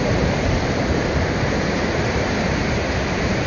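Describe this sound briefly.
Ocean surf: a steady rush of waves breaking and washing up the shore.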